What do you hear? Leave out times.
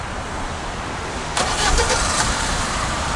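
Lada Niva 4x4 driving slowly over icy frozen ground.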